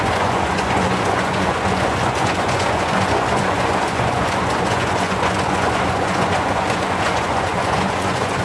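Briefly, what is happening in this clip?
Rain falling on an asbestos fibre-cement roof: a steady, dense patter of drops.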